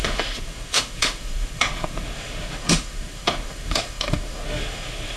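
Irregular metallic clicks and taps, about a dozen, of coaxial RF connectors being handled: a dummy load taken off an SWR/power meter and a right-angle adapter with an antenna fitted in its place.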